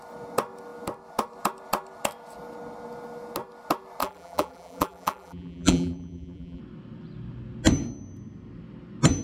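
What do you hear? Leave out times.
A hammer tapping a steel center punch to dot vein marks into a thin sheet-metal leaf on a wooden bench, each tap a sharp metallic tick.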